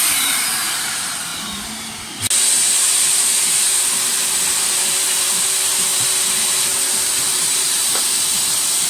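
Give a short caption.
Electric air pump running steadily, blowing air through its hose into a PVC inflatable boat's low-pressure air floor.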